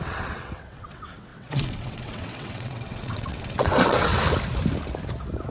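A hooked black bass thrashing at the surface beside the boat: a short splash at the start and a loud splash about four seconds in, with water sloshing around the landing net and a steady low rumble underneath.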